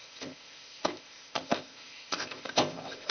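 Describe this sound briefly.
Putty knife prying out the thin wooden strips that hold the glass in a clock case door: an irregular run of clicks, knocks and short scrapes of the metal blade against wood.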